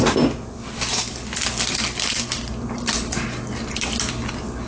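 A sardine box is handled close by, crinkling and crackling in irregular bursts, after a sharp knock about a third of a second in.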